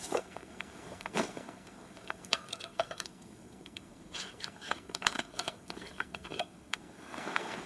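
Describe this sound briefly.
Close handling noise.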